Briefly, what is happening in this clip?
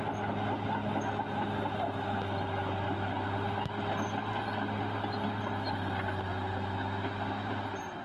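Caterpillar D6R XL crawler bulldozer's diesel engine running at high revs under load while the blade pushes soil, the revs dropping away and climbing back up a few times.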